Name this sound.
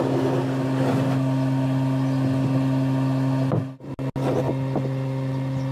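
steel tube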